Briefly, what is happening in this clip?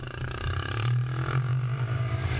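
Mini motorcycle's engine heard from a camera on the bike, revving up and falling back again and again as it accelerates and slows.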